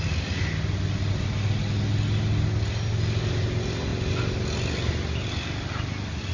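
Low rumble of a motor vehicle engine, slowly fading.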